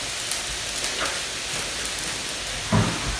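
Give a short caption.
Steady hissing from a hot, steaming wok on a large kitchen stove.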